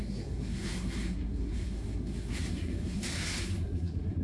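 Fishing boat's engine running with a steady low drone, with a few brief rushes of noise over it.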